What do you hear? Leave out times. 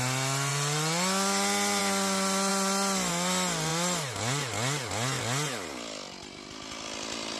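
Stihl MS461 two-stroke chainsaw cutting green fir, its engine pitch sagging under load and rising again as the cut eases.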